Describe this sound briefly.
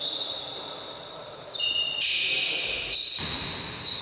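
Basketball game sounds echoing in a sports hall: sneakers squeaking on the court floor in short high-pitched chirps.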